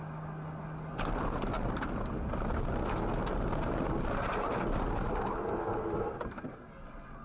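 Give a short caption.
Car running off the paved highway onto the rough shoulder.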